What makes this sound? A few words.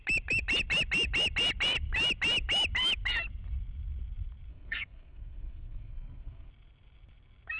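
osprey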